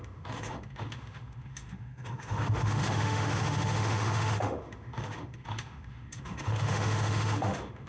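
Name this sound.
sewing machine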